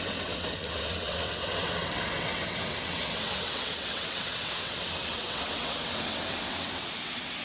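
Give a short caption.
Motor grader's diesel engine running steadily under load as it works gravel, with a deep low hum.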